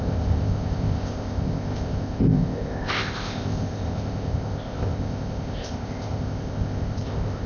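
Steady low hum of commercial kitchen machinery, with a single thump about two and a half seconds in.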